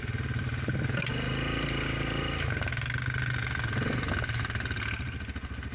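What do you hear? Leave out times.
Single-cylinder four-stroke ATV engine running steadily while riding over a rough forest trail, with rattles and knocks from the bumpy ground.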